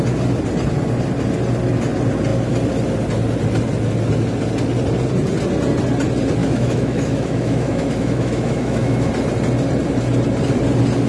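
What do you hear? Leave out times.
Kartar 3500 combine harvester running steadily while harvesting rice: a continuous, unchanging drone of engine and threshing machinery, heard from the operator's seat.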